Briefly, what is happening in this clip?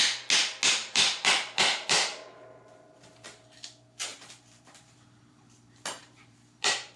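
Sharp taps of a hand tool on a scored glass plate, meant to run a crack along the cut line.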